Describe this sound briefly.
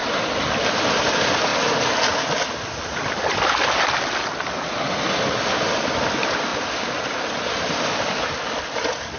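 Small Gulf of Mexico waves washing up the sand and swirling around rocks at the water's edge: a steady wash of surf that swells louder each time a wave comes in.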